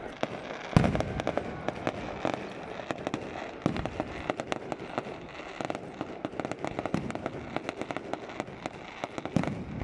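Aerial fireworks bursting overhead: a dense, continuous crackle of small pops with a few heavier booms, the loudest about a second in.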